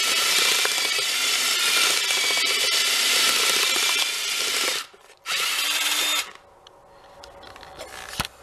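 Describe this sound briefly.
Electric drill with a paddle mixer running steadily as it whips drywall joint compound in a bucket, with a motor whine.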